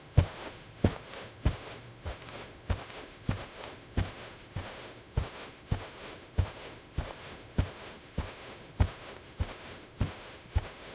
Sound effects > Human sounds and actions
footsteps, carpet, walk
carpet, walking, foley, footstpes